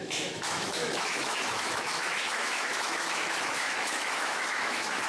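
Audience applauding, the clapping building over the first second and then holding steady.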